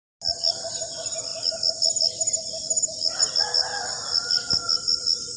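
A rooster crows faintly about halfway through, over a steady high-pitched insect chorus with regularly repeated chirps. Before the crow, a low call pulses several times a second.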